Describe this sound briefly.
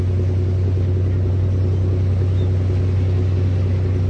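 Fishing cutter's diesel engine running steadily under way: a deep, even drone with a steady higher hum over it.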